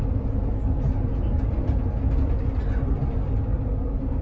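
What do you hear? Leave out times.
Car running at a steady speed, heard from inside the cabin: a continuous low engine and road rumble with a steady hum.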